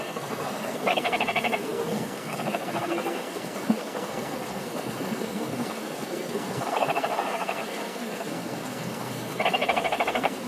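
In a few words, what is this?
frog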